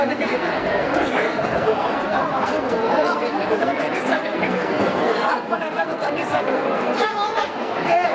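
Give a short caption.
Several people talking over one another: steady overlapping chatter of a small group.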